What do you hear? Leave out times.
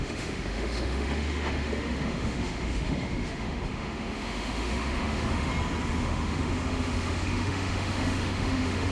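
Diesel engine of heavy earthmoving equipment working under load, its revs rising and dropping back several times.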